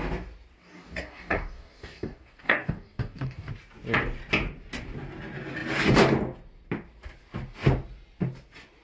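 Acrylic shower base knocking and scraping against the wood floor and alcove walls as it is set into place: a string of irregular thumps, with a longer, louder scrape past the middle.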